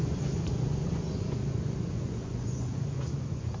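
A steady low engine hum, with a few faint clicks.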